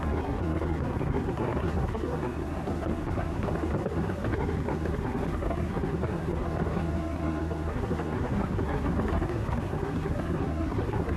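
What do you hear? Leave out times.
Cessna 172's piston engine and propeller droning steadily in flight, heard inside the cabin with wind noise over the airframe.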